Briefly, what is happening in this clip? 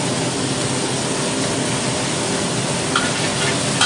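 Pork belly and dried tofu sizzling in a wok while a spatula stirs and turns them, with irregular clicks and scrapes of the spatula against the pan. A steady low hum runs underneath.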